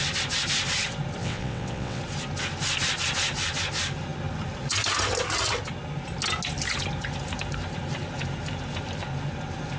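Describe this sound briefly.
Kitchen tap running into a stainless steel sink while a plastic cutting board is scrubbed with a sponge under the stream.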